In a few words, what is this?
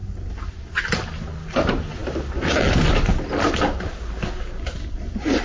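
footsteps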